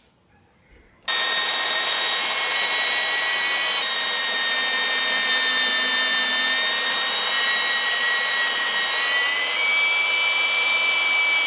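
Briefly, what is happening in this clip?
Small flat steel vise parts handled and set down on a wooden workbench, giving scattered clicks, knocks and light scrapes.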